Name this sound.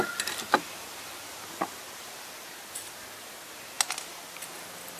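rooster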